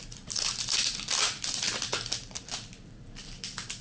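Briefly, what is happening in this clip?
Foil hockey card pack wrappers being torn open and crinkled, with cards being handled.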